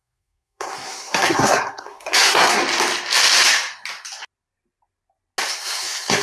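Plastic wrapping crinkling and rustling as a power adapter and its cable are pulled out of a clear plastic bag, in two bouts: a long one starting about half a second in, and a shorter one near the end while a soft white wrap is handled.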